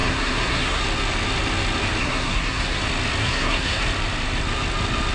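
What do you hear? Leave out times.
Electric motor and gear whine of an RC4WD Desert Runner 1/10 scale truck driving, the pitch rising and falling with the throttle over a steady low rumble.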